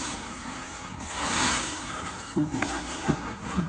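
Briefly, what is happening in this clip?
A foam-soaked sponge squeezed and kneaded by hand in thick dish-soap lather: wet squelching and crackling pops of bursting bubbles.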